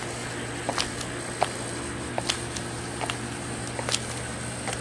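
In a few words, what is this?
footsteps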